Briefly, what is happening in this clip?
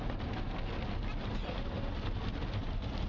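Soft-cloth washer strips and water spray of a drive-through friction car wash scrubbing and slapping against the car, heard from inside the cabin: a steady rain-like rush with many quick irregular slaps and a low rumble.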